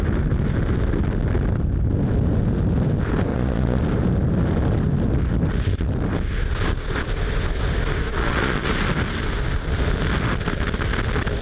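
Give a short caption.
Loud, steady wind rush buffeting a helmet camera's microphone in skydiving freefall, preceded by the roar of the jump plane at its open door.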